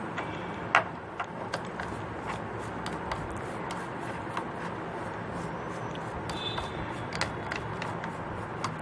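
Toothbrush scrubbing a sewing machine's metal shuttle race to clean off old oil: irregular small scratches and clicks of bristles and fingers on metal over a steady hiss.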